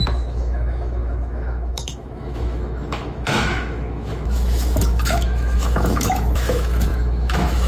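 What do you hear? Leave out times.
Kitchen handling sounds.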